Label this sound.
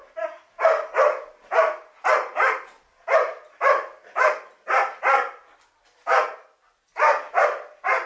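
dog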